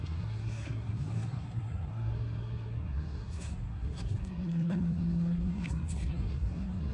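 A steady low mechanical hum, like an engine or motor running, that grows louder about four seconds in, with a few faint clicks.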